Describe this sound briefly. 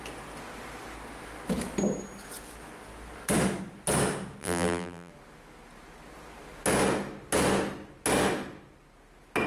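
A steel hammer striking repeatedly to drive a new wheel bearing into a motorcycle's sprocket carrier, each blow sharp and ringing.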